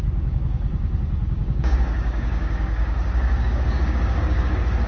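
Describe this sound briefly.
Polaris Ranger XP 1000 UTV's twin-cylinder engine idling in reverse gear, a steady low pulsing rumble. It is heard from inside the cab.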